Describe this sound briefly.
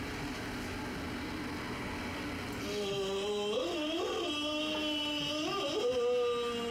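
Exaggerated, voiced yawns.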